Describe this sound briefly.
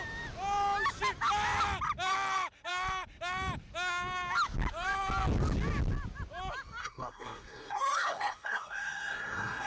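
A woman and a man screaming again and again, long high-pitched shrieks and yells, as they are flung up and down on a slingshot (reverse-bungee) thrill ride.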